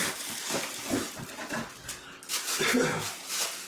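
Plastic bag and cardboard box rustling as a football helmet is lifted out of its packaging, with a couple of short vocal sounds about a second in and near three seconds in.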